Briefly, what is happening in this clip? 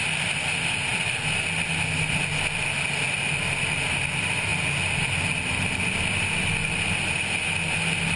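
Honda Civic 1.5 at speed, heard through a roof-mounted camera.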